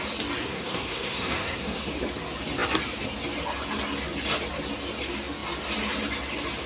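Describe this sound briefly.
A steady hiss of background noise with a low hum under it, broken by a few faint clicks.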